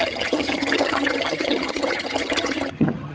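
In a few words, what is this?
bucket filling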